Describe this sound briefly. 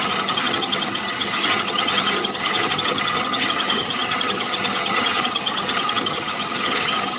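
Super 8 film projector running: a steady mechanical whir and clatter of the film transport.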